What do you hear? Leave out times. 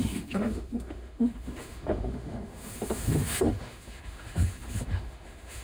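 Handling noise from a phone carried by someone on the move: irregular bumps, knocks and rustling.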